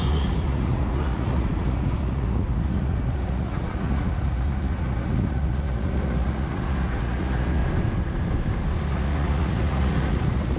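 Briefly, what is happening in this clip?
Motorcycle engine running steadily under wind and road noise while riding.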